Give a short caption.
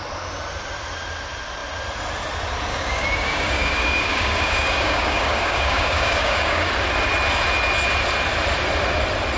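Airbus A319's twin jet engines spooling up for takeoff.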